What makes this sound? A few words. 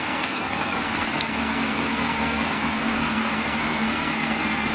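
motorcycle engine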